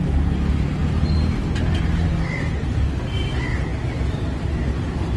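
Onion pakodas deep-frying in a large iron kadai of hot oil, a steady sizzle over a low steady rumble. A few short bird chirps come through in the middle.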